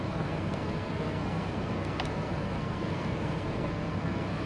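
Steady low rumble and hum of an idling truck, heard from inside the cab, with a faint click about two seconds in.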